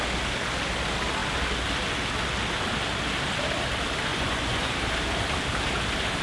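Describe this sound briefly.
Indoor artificial waterfall pouring steadily into a rock pool, an even splashing hiss of water.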